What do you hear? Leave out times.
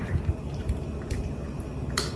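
Baby macaque biting and chewing slices of crisp green fruit: irregular small crunches and clicks scattered throughout, over a faint low room hum.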